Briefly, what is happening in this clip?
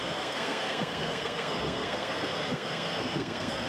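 Coaches of a 750 mm narrow-gauge train rolling past, their wheels clattering over the rail joints.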